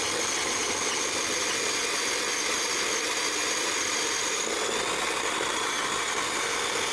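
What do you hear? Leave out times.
Greenworks 40V 12-inch battery chainsaw's electric motor whining as it cuts through a thick log.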